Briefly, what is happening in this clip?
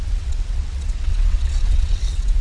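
Wind buffeting the camera's microphone on a kayak at sea, a steady low rumble.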